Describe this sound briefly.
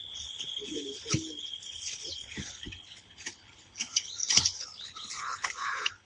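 Long-handled digging tools striking and levering dry soil in scattered, irregular knocks as shatavari roots are dug out by hand, with birds calling in the background.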